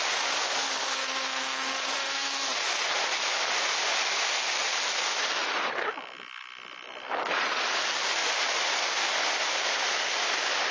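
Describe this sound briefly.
Steady wind rush over an RC glider's onboard camera in flight.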